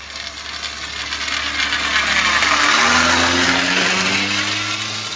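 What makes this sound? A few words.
racing lure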